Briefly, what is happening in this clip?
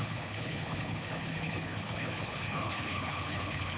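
Fiat Kobelco EX355 crawler excavator's diesel engine running steadily as it works.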